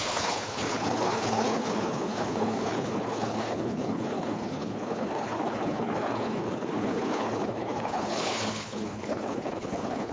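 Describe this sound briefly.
Strong wind buffeting the microphone in gusts over choppy, splashing water.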